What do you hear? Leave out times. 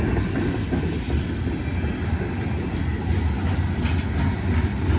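Freight train's tank cars and covered hoppers rolling past close by: a steady, even rumble of steel wheels on the rails.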